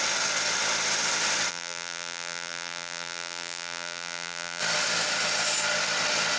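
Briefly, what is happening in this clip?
Motor-driven wood lathe running steadily while a hand-held chisel cuts a spinning wooden spindle: a continuous hiss of the tool shaving wood over the lathe's running hum.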